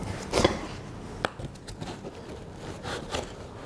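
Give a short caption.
Handling noise from 3D printer parts being lifted out of a cardboard shipping box: irregular knocks, clicks and scrapes of hard parts against each other and the box.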